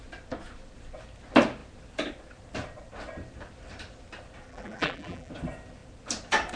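Irregular taps and knocks of hands striking each other and the chest while signing in sign language, the loudest a sharp thump about one and a half seconds in and a quick cluster of taps near seven seconds.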